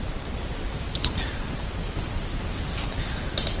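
A few faint computer mouse clicks, spaced irregularly, over steady background hiss.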